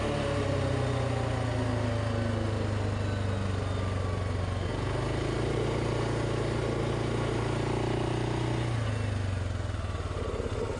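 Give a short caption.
Suzuki KingQuad 400 ASI ATV's single-cylinder engine running at road speed, its pitch rising and falling a little with the throttle.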